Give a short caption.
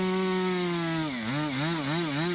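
Nitro glow-plug model airplane engine running at high revs.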